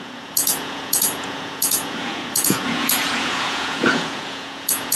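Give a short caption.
Sharp clicks of a computer mouse and keyboard, several of them, mostly in quick pairs, over a faint steady hum.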